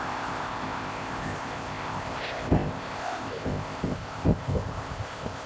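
Heavy road traffic passing close by: a steady rumble of slow-moving and idling car, van and lorry engines with tyre noise.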